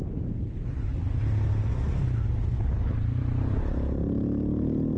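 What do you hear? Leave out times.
KTM 690 SMC-R's single-cylinder four-stroke engine under way, heard from a helmet-mounted camera. The revs climb and drop again and again as the bike accelerates through the gears and rolls off for corners.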